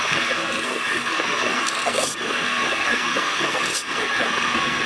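Milling machine drilling into a round metal bar: a steady run of the spindle and the cutting noise of the bit, with a faint hum and a couple of sharp ticks about two and four seconds in.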